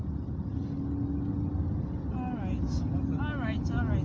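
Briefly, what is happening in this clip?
Steady low road and engine rumble heard from inside a car cabin.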